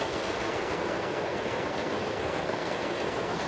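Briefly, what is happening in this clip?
A diesel freight locomotive's air horn sounds a series of blasts, long ones and a short one, as it approaches.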